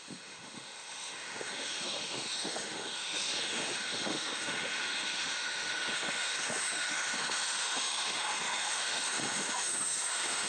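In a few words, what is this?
steam train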